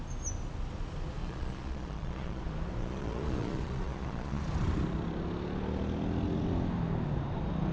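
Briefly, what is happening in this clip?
Road traffic on a city avenue: a steady rumble of engines and tyres.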